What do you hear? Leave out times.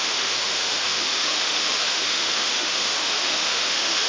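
Waterfall plunging into a pool: a steady, unbroken rush of falling water, mostly a bright hiss.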